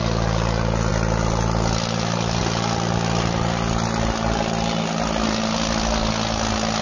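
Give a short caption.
John Deere 5210 tractor's three-cylinder diesel engine running steadily under heavy load, pulling two disc harrows through the soil.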